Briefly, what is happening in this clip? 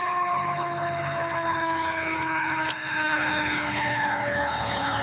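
Fire engine siren winding down: one long tone falling slowly and steadily in pitch, over the low rumble of the fire engine's engine.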